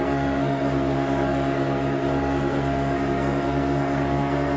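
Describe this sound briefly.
Motorboat engine running at steady high revs.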